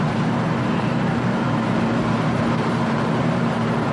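Steady low hum and rushing air of a commercial kitchen's ventilation, running evenly with no distinct events.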